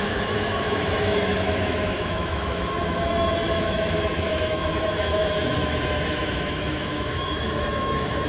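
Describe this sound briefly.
ScotRail Class 385 electric multiple unit passing close by at speed: steady wheel-on-rail rumble with a motor whine that sinks slowly in pitch.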